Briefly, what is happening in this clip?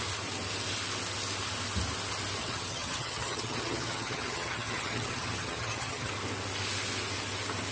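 Roasted moong dal in hot oil sizzling steadily in a wok as water is poured in and stirred, so the water spits and fizzles on the hot pan.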